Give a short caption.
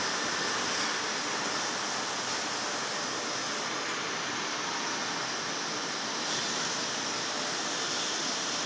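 Tirupati CNC lathe running and turning grooves in a large metal roll: a steady noise of the machine and the tool cutting metal, with chips coming off.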